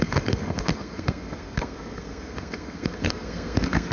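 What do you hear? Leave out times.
Scattered sharp clicks and crackles, bunched into two clusters, over a steady background hiss.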